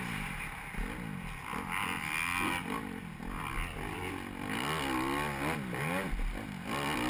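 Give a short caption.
Dirt bike engine heard on board during a motocross race, revving up and dropping back over and over as the rider accelerates, shifts and rolls off around the track, over a steady rush of wind noise.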